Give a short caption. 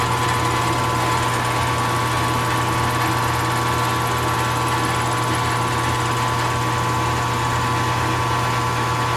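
Milling machine running with its face-milling cutter cutting across the deck of a mini V8 engine block: a steady motor hum with a high whine, unbroken throughout.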